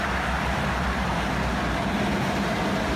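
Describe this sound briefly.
A long rolling-highway freight train, lorries carried on low-floor wagons behind red electric locomotives, passing through a station.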